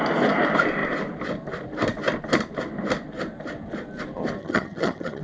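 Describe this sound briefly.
Handling noise from an airsoft rifle and its foam-lined hard case.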